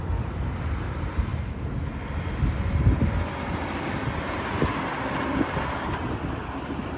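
Highway traffic noise: a loaded car-carrier tractor-trailer driving past, a steady rush of tyre and engine noise.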